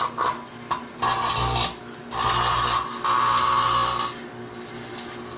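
Microwave oven running with a dead EL34 vacuum tube inside arcing: irregular loud buzzing bursts, from brief crackles to about a second long, over the oven's steady low hum.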